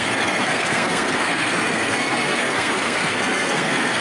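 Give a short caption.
Hailstorm: hailstones and rain pelting down in a loud, dense, steady din.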